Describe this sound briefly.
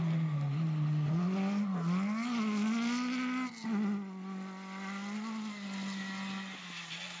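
Off-road rally cars' engines revving hard, the pitch climbing and dropping quickly with throttle and gear changes.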